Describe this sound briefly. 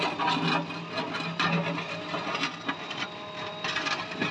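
Steel bucket of a JCB 3DX backhoe loader scraping and rasping over the road surface in repeated, irregular strokes, over the steady run of the machine's diesel engine.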